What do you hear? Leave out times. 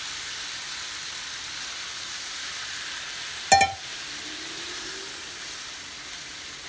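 Marinated chicken pieces dropped into hot butter and oil in a nonstick wok, starting to sizzle loudly all at once and slowly dying down.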